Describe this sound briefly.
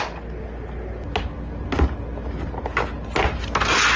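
Hands handling a plastic tablet and its keyboard case: scattered sharp clicks and knocks as the tablet is fitted into the case and a stylus is set into its pen slot, with a couple of brief rustles.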